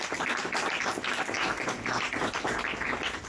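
A small audience applauding, with dense, irregular hand claps that thin out near the end.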